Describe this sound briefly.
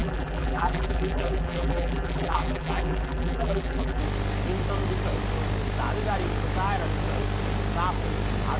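A man talking over a loud, steady low hum that runs unbroken, with a faint steady high whine above it.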